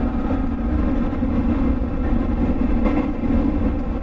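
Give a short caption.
JR West 221 series electric train running between stations.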